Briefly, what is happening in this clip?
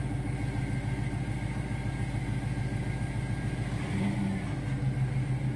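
LS1 V8 engine of a 1971 Chevrolet Nova running at low revs with a loud exhaust note, idling and creeping while the car is manoeuvred.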